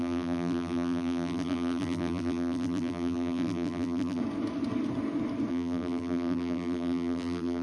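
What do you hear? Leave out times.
N scale model freight train running along the track: a steady mechanical running noise with faint, irregular clicks from the wheels on the rails.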